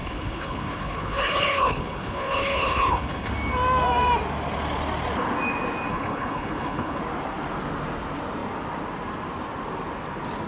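A cat meowing three times in quick succession, each meow drawn out and falling in pitch at the end. A vehicle's low engine rumble underneath stops about halfway through.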